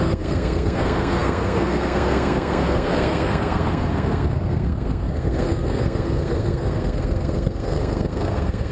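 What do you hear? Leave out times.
Go-kart engine running hard through a lap, its pitch rising under acceleration and dropping as it eases off for corners, over a constant low rumble from the ride.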